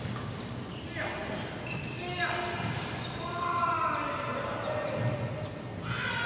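Badminton play in a reverberant sports hall: sharp racket strikes on the shuttlecock, short high squeaks of court shoes on the wooden floor, and players' voices.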